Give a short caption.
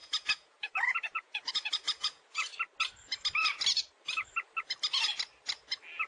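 Swamphen (trích ré) calls from a bird-trapping lure recording: rapid runs of short calls.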